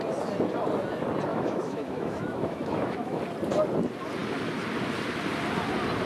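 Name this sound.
surf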